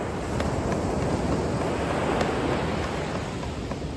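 Steady wind on the microphone and ocean surf, with a few faint taps of drumsticks on a practice pad.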